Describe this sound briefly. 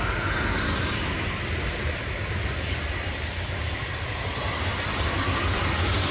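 Manifest freight train rolling past at about 45 mph: a loud, steady rumble of steel wheels on rail.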